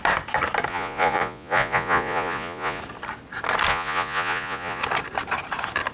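Plastic parts of a Hasbro Tatooine Skiff toy model clicking, tapping and rattling as they are handled and fitted, with a louder knock about four seconds in.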